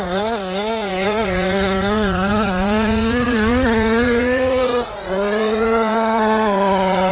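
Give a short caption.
Two-stroke gas engine of a 1/5-scale Kraken VEKTA RC trophy truck with a tuned pipe, running at high revs as the truck is driven.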